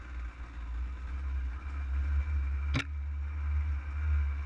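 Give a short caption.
Off-road vehicle engine running with a heavy low rumble while riding over a dirt trail.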